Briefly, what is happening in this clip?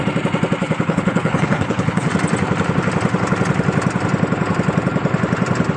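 Small fishing boat's engine running steadily under way, with a fast, even chugging.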